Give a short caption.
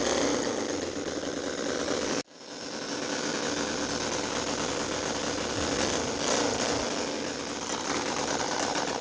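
CISON FG-VT9 9cc V-twin model gasoline engine running, revving up and easing off a few times, with one cylinder misfiring. The owner traces the misfire to a short circuit in the ignition linking both spark plug leads, so both plugs fire together and cylinder No. 1 fires at the wrong time.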